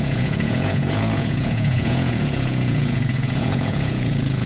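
Mini quad bike's small engine running hard under load as it tows a two-wheel walking tractor on a rope, the tractor's wheels held back by its engaged differential lock; the engine note is steady with a slight waver.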